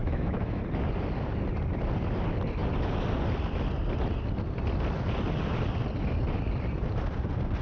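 Wind rushing over the microphone of a moving motor scooter, a steady rumbling noise with engine and road noise mixed underneath.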